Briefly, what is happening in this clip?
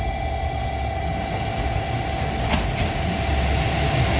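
Red express diesel railcar pulling into the platform and slowing to a stop, its engine and running gear giving a heavy low rumble. There are several brief squeals from the wheels and brakes as it slows.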